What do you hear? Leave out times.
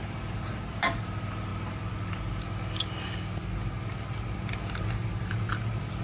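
Scattered sharp taps and clinks of eggs being cracked against the rim of a clay bowl, some in quick clusters of two or three with a short ring, over a steady low hum.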